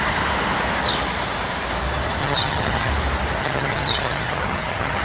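Wind rumbling and hissing on the microphone outdoors. Faint short high peeps come about every second and a half.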